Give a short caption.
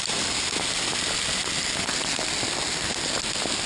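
Hailstorm: hailstones pelting down over a steady hiss.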